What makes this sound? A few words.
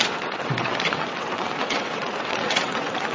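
factory machinery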